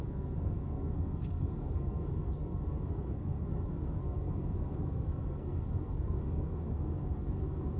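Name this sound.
car interior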